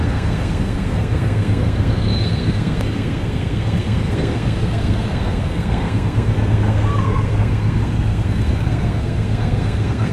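Steady low outdoor rumble with faint distant voices, and a brief high tone about two seconds in.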